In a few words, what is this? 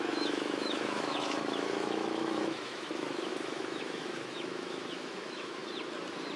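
traffic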